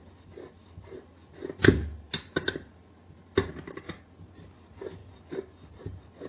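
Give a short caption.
A hand scraper working in short, repeated strokes across the head-gasket face of a two-cylinder air compressor block, scraping at the old gasket.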